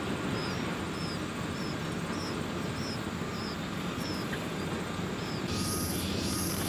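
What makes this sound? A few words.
nestling birds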